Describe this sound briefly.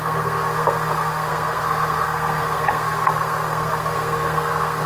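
Boat engine running steadily, a muffled hum.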